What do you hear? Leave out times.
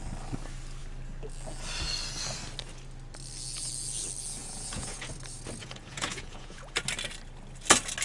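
Fishing reel clicking and ratcheting while a hooked salmon is played to the boat, with two long stretches of high-pitched buzzing and scattered sharp clicks and knocks over a low steady hum.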